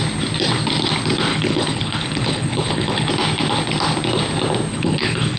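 A spoon clicking and scraping against a plastic jug as cake batter is stirred, in quick irregular taps, several a second.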